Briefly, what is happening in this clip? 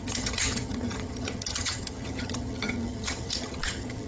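Lobster tail shell cracking as it is pried open by hand after being cut down the back with shears: a dozen or so sharp, irregular snaps and clicks.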